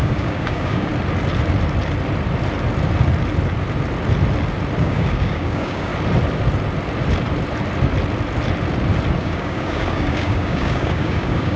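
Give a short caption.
Steady wind rumble on the microphone of a moving bicycle, a low, even noise with no break.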